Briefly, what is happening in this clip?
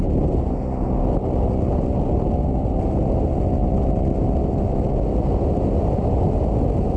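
Motorcycle engine running steadily while riding, its pitch drifting a little up and down.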